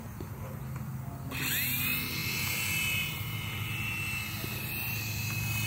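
Small remote-control toy helicopter's electric motor and rotor spinning up about one and a half seconds in, the whine rising in pitch, then holding a steady high whine as it flies.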